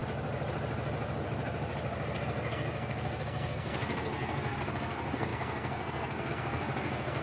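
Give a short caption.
Single-cylinder diesel engine of a two-wheel power tiller running steadily under load as the tiller works through a flooded paddy field.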